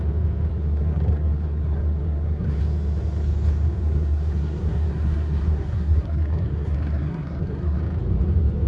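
Scania K230UB's five-cylinder diesel heard from inside the bus saloon, running with a steady low rumble while the bus stands. About seven and a half seconds in it picks up as the bus pulls away, with a rising whine from the ZF automatic gearbox.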